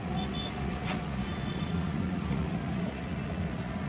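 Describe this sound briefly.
Steady low hum of motor traffic, with a few faint clicks.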